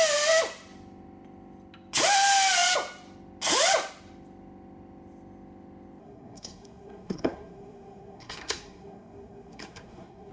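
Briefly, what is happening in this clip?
Hand drill with a flap disc grinding plasma-cutting marks off the edge of a steel spoke, the motor whine wavering under load.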